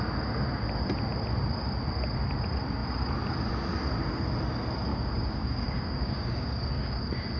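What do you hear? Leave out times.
Crickets trilling steadily in one continuous high tone, over a low rumbling background.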